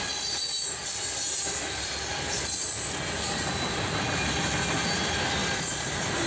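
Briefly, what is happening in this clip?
Freight train cars rolling past on the Union Pacific line, a steady loud rumble and clatter of wheels on rail with several sustained high squealing tones from the wheels.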